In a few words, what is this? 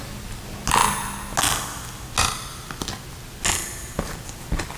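slime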